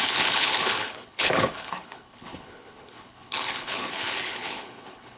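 Tissue paper rustling and crinkling as it is pulled back inside a cardboard shoebox, in two stretches, with a sharp knock about a second in.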